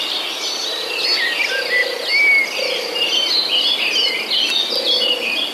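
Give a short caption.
Outdoor nature ambience: birds chirping in repeated bursts over a steady, high insect trill.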